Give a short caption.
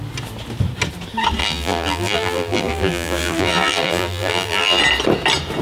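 Repeated metallic clinks and clicks of a wrench or bar working on the crankshaft bolt of an Audi RS6 engine, trying to turn it over by hand; the engine is very heavy to turn, which the owners put down to a piston seizing after running without oil.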